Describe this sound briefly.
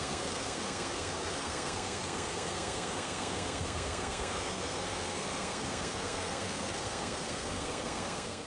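Turner Falls waterfall pouring into its plunge pool.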